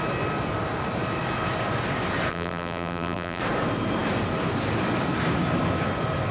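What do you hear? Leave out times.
Boeing 737-700's CFM56-7B turbofans at takeoff thrust.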